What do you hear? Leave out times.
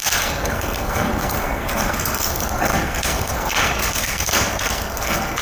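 Wheat dough being kneaded by hand in a stainless-steel bowl.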